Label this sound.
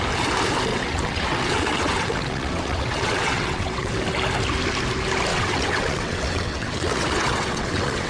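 waves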